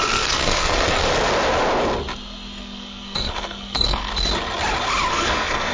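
Arrma Big Rock RC monster truck's electric motor and drivetrain whining as heard from the truck itself, the pitch rising and falling with the throttle over rough tyre noise on pavement. It drops quieter for about a second and a half near the middle, then whines up steeply near the end.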